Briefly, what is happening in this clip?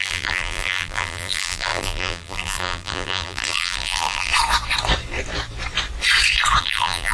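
A person biting and chewing pieces of pastel-coloured frozen ice, with many sharp crunches.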